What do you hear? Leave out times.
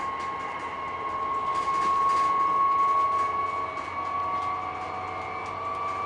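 Inside a BYD K9M battery-electric bus on the move: the electric drive's whine rises slowly and steadily in pitch as the bus gains speed, with scattered rattles and knocks from the body and the road.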